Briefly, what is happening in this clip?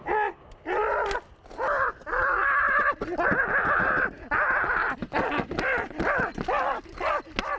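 A man's wordless high-pitched shrieking, coming in repeated bursts.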